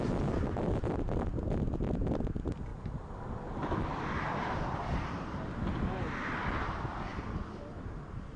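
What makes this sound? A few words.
traffic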